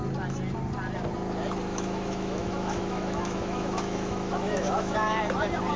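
Indistinct voices of several people talking, over a steady low hum that shifts slightly about a second in.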